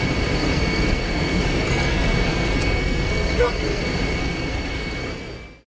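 Flight-deck noise of an Ilyushin Il-76 on a low pass: the steady low noise of its four turbofan engines and the airflow, with a constant high whine over it. It fades out just before the end.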